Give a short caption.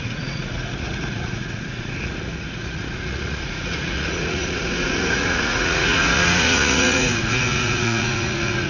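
Motorcycle engine running at low speed in slow city traffic, with other vehicles' engines around it. Late on, a larger vehicle passes close alongside: its engine rises, bends in pitch and becomes the loudest sound before easing off.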